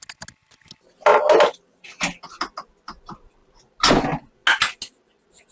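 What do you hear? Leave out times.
Small metal tools and parts clinking and tapping against a 3D printer's metal toolhead while it is worked on by hand.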